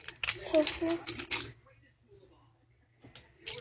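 Wooden colored pencils clicking and rattling against each other as a handful is sorted: a quick run of clicks for about a second, then a few softer clicks near the end.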